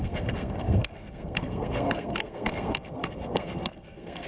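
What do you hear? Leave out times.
Footsteps of a person running over dry, debris-strewn ground, with the gear they carry rattling. Sharp, irregular clicks and knocks run throughout.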